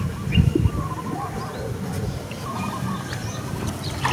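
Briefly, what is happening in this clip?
Outdoor ambience of scattered short bird chirps, with a few soft knocks and rustles as the bamboo pole and rope are handled.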